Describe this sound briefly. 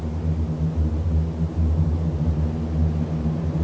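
Low, steady rumbling background noise with a faint hum.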